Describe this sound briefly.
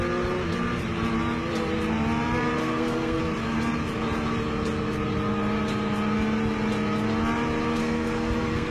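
Sport bike engine held at steady high revs through a long wheelie. The pitch rises and dips slightly a few times, and other motorcycles run alongside.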